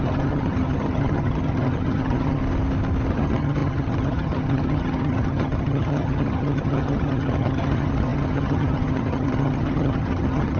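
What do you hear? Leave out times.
Royal Enfield Guerrilla 450's 452 cc single-cylinder engine held at full throttle in fifth gear near top speed, about 150 to 160 km/h, its steady tone barely changing, under heavy wind rush on the microphone.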